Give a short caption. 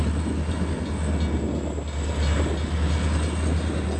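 Two diesel-electric locomotives, LSRC 1169 and 2003, running as they move past with a steady deep engine rumble and a thin high whine.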